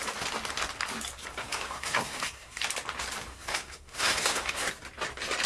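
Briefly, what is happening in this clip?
Aluminium foil crinkling and rustling as it is pulled from the roll and pressed and folded around a whole turkey. The crinkling is loud and irregular.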